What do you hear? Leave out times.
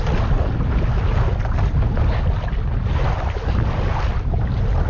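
Wind buffeting the microphone, with water splashing and lapping around a kayak on open water.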